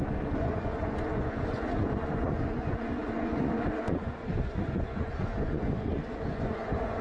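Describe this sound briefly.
Wind buffeting the microphone over the running noise of an electric bike being ridden, with a steady hum that drifts slightly in pitch.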